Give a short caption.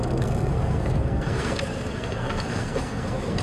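Car driving on a dirt road, heard from inside the cabin: a steady low rumble of tyres and engine, with scattered small clicks and knocks from the rough surface.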